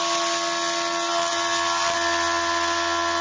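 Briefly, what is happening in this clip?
CNC milling machine's end mill cutting an aluminium plate under flood coolant.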